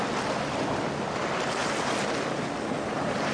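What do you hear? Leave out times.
Motorboat engines running at speed through choppy water, with waves and spray hissing and wind buffeting the microphone.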